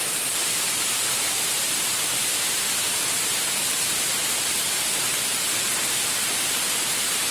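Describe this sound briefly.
Torrential rain pouring down in a dense, steady hiss that never lets up.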